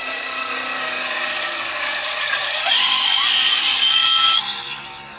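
Foredom flexible-shaft rotary tool running a small circular slotting cutter into the end of a pipe stem, a steady whine with overtones. It cuts in harder and gets louder and brighter past the middle, then eases off and fades near the end as the slot is finished.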